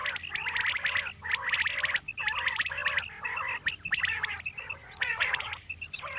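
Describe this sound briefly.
Quail calls from a hunting lure recording: many short, repeated calls overlapping without a break, over a steady low hum.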